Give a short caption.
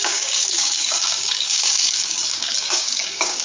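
Chopped onions sizzling in hot oil in a steel kadai with green chillies, mustard seeds and cumin, with frequent sharp crackles.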